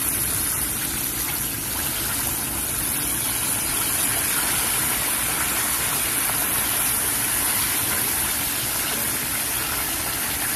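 Breaded chicken legs deep-frying in hot oil in a cast iron skillet, sizzling and bubbling steadily.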